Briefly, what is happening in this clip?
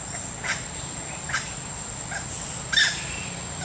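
A steady high-pitched insect drone.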